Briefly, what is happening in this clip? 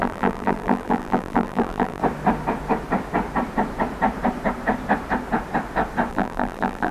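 LMS Princess Coronation class Pacific steam locomotive 46233 Duchess of Sutherland working under steam.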